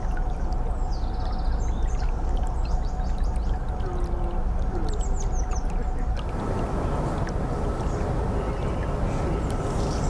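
Steady low rumble of a narrowboat's diesel engine running as the boat cruises slowly, with a few short bird chirps over it. About two-thirds of the way through, the sound changes suddenly to a different steady hum and hiss with a thin high tone.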